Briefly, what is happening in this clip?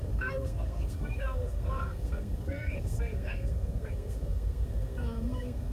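Steady low road and engine rumble inside a moving car's cabin, with a woman talking over it throughout.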